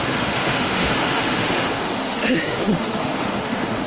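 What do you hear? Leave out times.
Steady rush of flowing river water close to the microphone.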